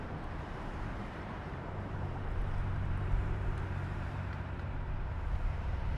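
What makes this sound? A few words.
jet engine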